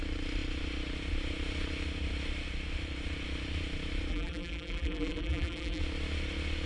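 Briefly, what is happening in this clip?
Dirt bike engine running steadily while the bike is ridden along a rough trail.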